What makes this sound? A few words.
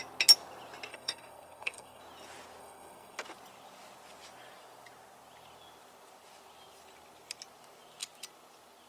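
flaring tool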